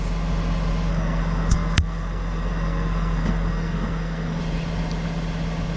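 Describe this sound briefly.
Jeep Wrangler engine idling steadily while stuck in ruts during a strap recovery.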